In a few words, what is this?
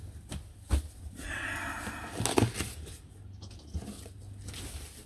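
goat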